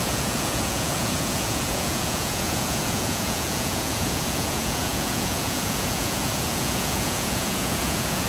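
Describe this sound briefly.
Waterfall in heavy flow pouring over rock ledges into rapids: a steady, unbroken rush of water.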